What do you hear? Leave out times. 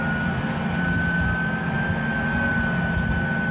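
Caterpillar hydraulic excavator's diesel engine running steadily under load as it digs soil with its bucket.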